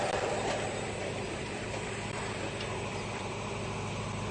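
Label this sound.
machinery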